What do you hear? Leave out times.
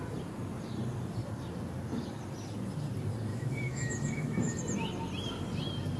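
Outdoor garden ambience: small songbirds chirping and calling on and off over a steady low background rumble.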